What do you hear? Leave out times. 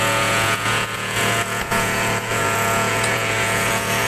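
A few irregular thuds of fists hitting a hanging heavy punching bag, over the steady drone of a small engine running throughout.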